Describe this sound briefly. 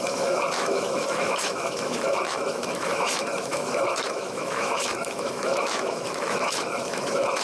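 Dishwasher wash cycle heard from inside the tub: water jets from the rotating spray arm splash steadily over the racks and the camera.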